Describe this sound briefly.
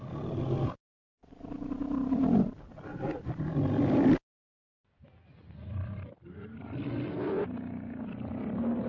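Lion roars from the Metro-Goldwyn-Mayer logo's soundtrack: two stretches of roaring, each cut off suddenly into dead silence.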